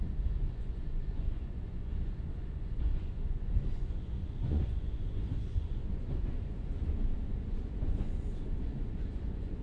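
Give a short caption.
Inside a KiHa 150 diesel railcar running on jointed rail: a steady low rumble of wheels and running gear, with irregular knocks from rail joints, as the car slows from about 55 to under 50 km/h.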